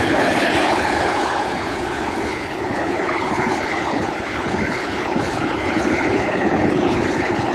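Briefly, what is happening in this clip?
Long freight train of low-floor wagons carrying lorry trailers passing close by, its wheels running steadily on the rails.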